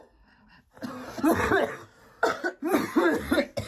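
A person coughing in a fit of several loud bursts, starting about a second in.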